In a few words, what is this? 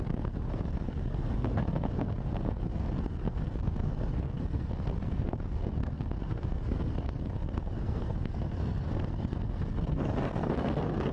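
wind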